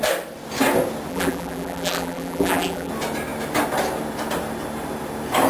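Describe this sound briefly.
A steady hum.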